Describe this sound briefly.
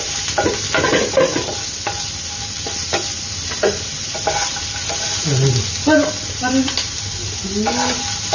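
Carrot sticks sizzling as they fry in a non-stick frying pan, stirred with a wooden spatula that scrapes and knocks against the pan now and then.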